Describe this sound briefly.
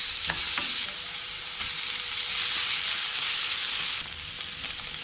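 Sliced onion, carrot, cabbage and beef sizzling as they are stir-fried in a nonstick wok, with a steady hiss of frying and stirring sounds.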